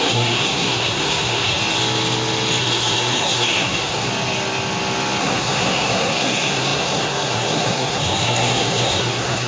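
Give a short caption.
Homemade CNC milling machine cutting a clamped plate under flood coolant: the spindle and end mill run with a steady whine of several tones over a hiss of cutting and coolant spray.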